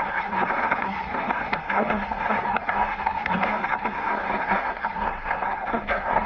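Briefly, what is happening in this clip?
Water rushing and splashing along the hull of a 505 sailing dinghy moving fast under sail through chop, mixed with wind buffeting the microphone; a steady, unbroken rush.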